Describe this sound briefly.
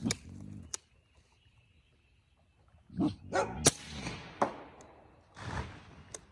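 A dog barking and yelping in several short bouts, among a few sharp clicks.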